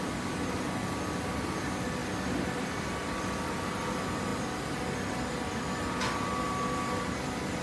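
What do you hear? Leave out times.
Automatic horizontal hydraulic baler running: a steady mechanical hum from its motor and hydraulic pump.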